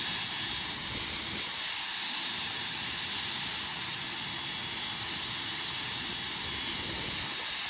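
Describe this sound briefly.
TS-11 Iskra's single SO-3 turbojet running during an engine test: a steady rushing jet noise with a high whine.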